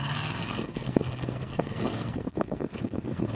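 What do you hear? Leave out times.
Rock-crawling buggy's engine revving under load as it climbs a loose dirt slope.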